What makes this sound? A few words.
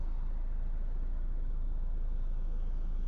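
road traffic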